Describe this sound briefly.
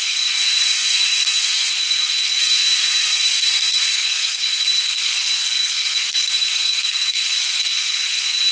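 Steady fan hiss from a bench fume extractor with a faint high whine, and a few sharp clicks of flush cutters snipping component leads off a circuit board.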